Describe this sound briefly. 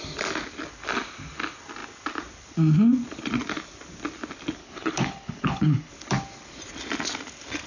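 A person chewing and biting homemade pizza, with many small crunching clicks.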